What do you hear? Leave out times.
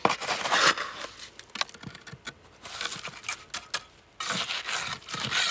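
A metal implement scraping and clinking against a hard container in quick, irregular strokes with short pauses.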